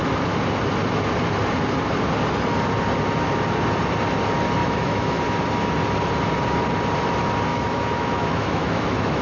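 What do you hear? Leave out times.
Heavy hydraulic machinery running steadily under load: an excavator's diesel engine and hydraulic drive head turning a steel ground screw into frozen ground. A thin high whine rises out of the din a few times and fades again.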